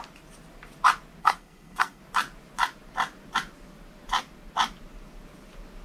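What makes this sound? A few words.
scratch stylus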